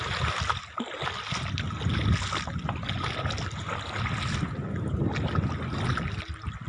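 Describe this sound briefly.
Shallow seawater trickling and sloshing around wading feet on a sand flat.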